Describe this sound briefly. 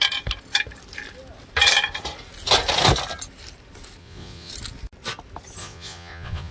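A metal cooking pot and a stainless steel tray clinking and knocking together as the pot is handled and set upside down on the tray, with scattered small clinks and scrapes.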